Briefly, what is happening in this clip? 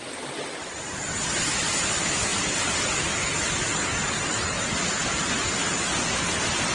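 Steady storm noise of hurricane wind and moving floodwater, a continuous rushing hiss.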